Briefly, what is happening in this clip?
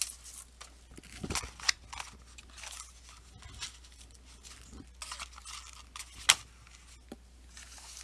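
Packaging on a box of trading cards being torn and crinkled open by hand: short tearing and rustling noises, on and off, with quiet gaps between.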